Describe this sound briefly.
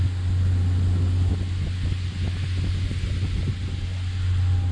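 Fishing boat's engine running with a steady low drone, under a constant hiss of water spray showering the sea surface beside the hull, with wind on the microphone.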